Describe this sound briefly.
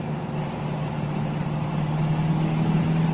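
Light aircraft's propeller engine heard from inside the cockpit, coming up to takeoff power.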